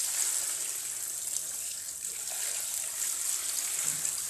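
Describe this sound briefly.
Water poured from a plastic basin onto sliced bamboo shoots in a plastic bowl: a steady splashing pour that starts suddenly a moment in and keeps going.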